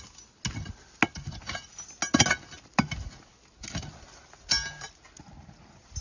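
Sharp, irregular clinks and knocks of loose stones being handled and struck against rock at a blocked opening, about half a dozen, the loudest about two and a half seconds in.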